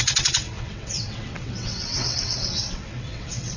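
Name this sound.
tiger shrike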